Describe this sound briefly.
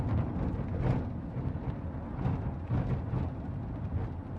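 Steady low rumble of a vehicle on the move, with wind buffeting the microphone in uneven gusts.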